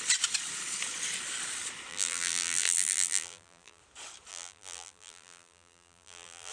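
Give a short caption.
A wooden workpiece spinning on a wood lathe while a gloved hand rubs it, making a rough hiss in two stretches.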